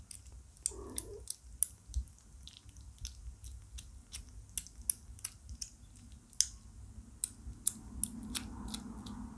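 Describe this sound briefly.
Five-week-old British Shorthair kitten eating soft shredded meat: faint, quick, wet chewing and smacking clicks.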